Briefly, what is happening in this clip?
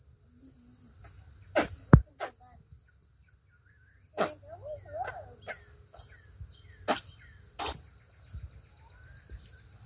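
Crickets chirping in a steady high chorus, broken by a few sharp knocks and taps.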